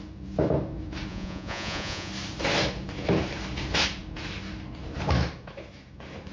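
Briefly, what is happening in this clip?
Household refrigerator being loaded and unloaded.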